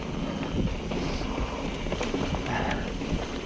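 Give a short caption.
Trek Fuel EX 9.8 29 mountain bike riding down a wet, rooty and rocky trail. Wind rumbles steadily on the action camera's microphone, with tyre noise and scattered clicks and knocks from the bike over the roots and rocks.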